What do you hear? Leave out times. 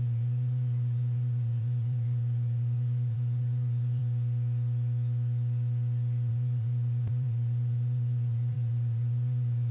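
A steady low electrical-sounding hum with a few overtones, unchanging in pitch and level.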